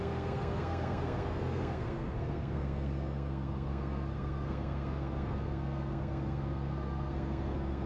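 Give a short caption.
A tractor-trailer's diesel engine running steadily at cruising speed, with road and wind noise.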